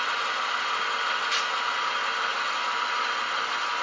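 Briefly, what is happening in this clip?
HO scale model freight train rolling past close by on layout track: a steady whirring rumble of the wheels and running gear.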